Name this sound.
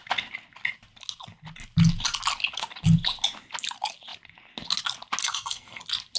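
chewing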